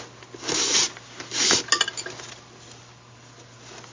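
Leather glove lace being pulled through the lacing holes of a baseball glove: two quick pulls, each a short hissing rub, then a few light clicks.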